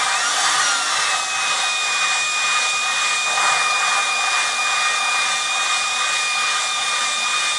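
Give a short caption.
Electric drill spinning an intake/exhaust valve against its seat in a Mazda BP cylinder head with coarse abrasive lapping compound: a steady motor whine over a gritty grinding hiss. The grittiness dying away as the seat is cut smooth shows the lapping is nearly done.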